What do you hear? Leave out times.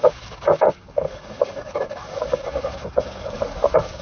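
A gloved hand rubbing a wet wood finish over a flat meranti board, making irregular scuffing, squeaky strokes.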